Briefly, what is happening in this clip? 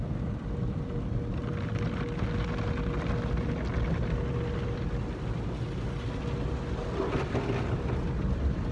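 AVW/Coleman Hanna car wash tunnel heard from inside the car's cabin: water and foam spraying and streaming over the windshield and windows, over a steady low rumble and a faint steady hum.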